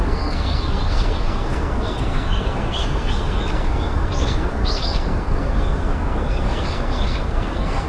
koishikawa korakuen gardens, tokyo - pond reflecting skyscrapers and white bird
garden sonority poema